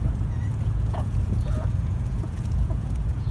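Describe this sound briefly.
Backyard chickens clucking softly now and then over a steady low rumble.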